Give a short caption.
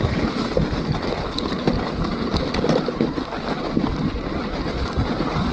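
A Scott E-Genius e-mountain bike with plus-size tyres rolling over rough, snowy trail: tyres crunching and hissing, with frequent rattles and knocks from the frame and drivetrain.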